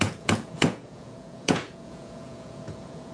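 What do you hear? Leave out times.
A metal bar worked as a slide hammer, tapping an M14's operating rod guide back along the barrel to line it up.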